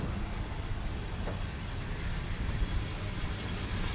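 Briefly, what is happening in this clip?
Classic car engine running steadily at low revs as a late-1950s Ford sedan rolls slowly past.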